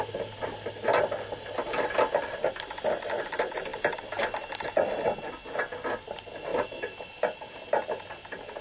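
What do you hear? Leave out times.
Underwater ambience heard through a camera's waterproof housing: a continuous faint crackle of irregular small clicks and taps, with a few sharper ticks scattered through.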